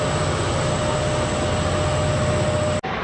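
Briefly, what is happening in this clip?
BELAZ 75710 mining dump truck, powered by two 16-cylinder turbocharged diesel engines, running as it drives with a steady engine rumble and noise.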